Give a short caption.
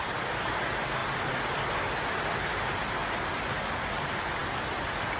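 Fast-flowing floodwater rushing across a street: a loud, steady rush of water.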